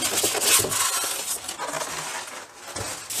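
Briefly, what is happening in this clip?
Packaging being handled.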